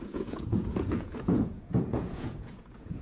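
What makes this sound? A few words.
knocking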